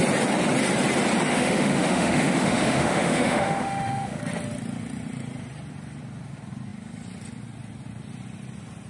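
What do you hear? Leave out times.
Container freight train hauled by a CC 206 diesel-electric locomotive passing close by: the loud, steady rumble and clatter of the wagons on the rails.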